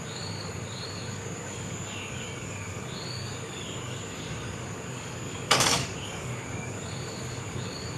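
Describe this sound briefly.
Steady high-pitched insect drone with scattered short bird chirps.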